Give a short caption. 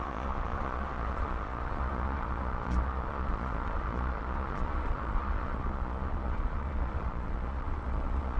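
Steady tyre, wind and engine noise of a car cruising at highway speed.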